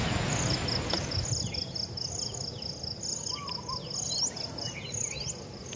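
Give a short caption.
Outdoor ambience of insects trilling in rows of rapid, high-pitched pulses, with occasional short, falling chirps.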